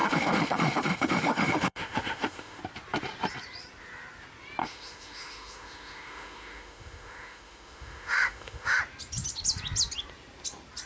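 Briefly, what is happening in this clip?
Wooden pestle pounding ginger and red chilli in a stone mortar.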